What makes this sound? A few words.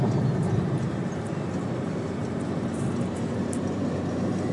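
car interior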